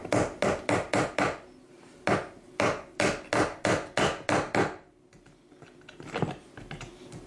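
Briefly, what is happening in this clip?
Hammering on wood: a few single knocks.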